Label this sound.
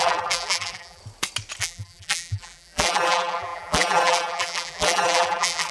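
pistol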